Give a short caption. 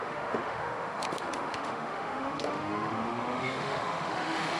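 A motor vehicle's engine running outside.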